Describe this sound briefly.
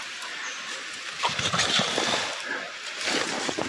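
A hunting dog scuffling with a collared peccary inside the peccary's burrow: irregular snuffling and scraping in the dirt, with a few sharp clicks.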